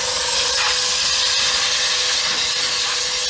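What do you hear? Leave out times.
Pressure washer running, its jet spraying a motorcycle's chain and rear wheel to wash off the grime after a petrol clean. It makes a loud, steady hiss of spraying water with a steady hum underneath.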